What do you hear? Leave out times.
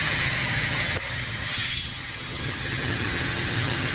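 GE diesel-electric locomotive's engine running at low power as it creeps along while shunting.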